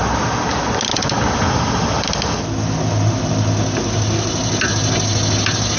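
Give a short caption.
A steady high trill of crickets, with scattered sharp metal clicks and short clatters from a ratchet and crowfoot flare-nut wrench working the power steering high-pressure line fitting.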